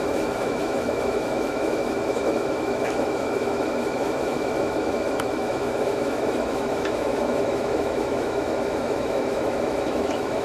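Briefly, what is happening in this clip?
Deba knife blade stroked back and forth on a wet whetstone, giving a steady wet grinding hiss with a few faint clicks, over a constant faint high machine whine.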